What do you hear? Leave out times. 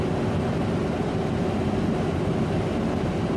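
Steady low rush of a laboratory fume hood's exhaust airflow, even and unbroken throughout.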